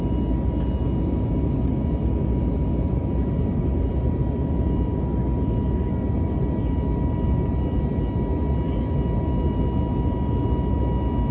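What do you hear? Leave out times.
Cabin noise of an Airbus A320neo in flight, heard from a window seat beside the wing: a steady, loud rumble of its CFM LEAP-1A turbofan engines and the airflow, with a thin steady whine above it.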